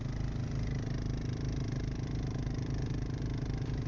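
Honda Fourtrax four-wheeler (ATV) engines running steadily under load as they pull a truck on tow straps.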